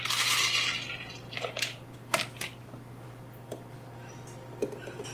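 Whole blanched almonds poured from a bowl into a food processor's stainless-steel bowl, a rattling pour lasting about a second, followed by a few scattered clicks as the last nuts drop. A steady low hum runs underneath.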